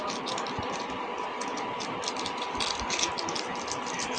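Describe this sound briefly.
Two guinea pigs chewing lettuce: runs of rapid, crisp crunching clicks over a steady hum.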